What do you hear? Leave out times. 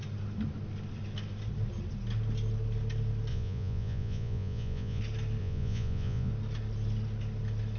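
Elan 450 sailboat's inboard diesel engine running steadily during a docking manoeuvre.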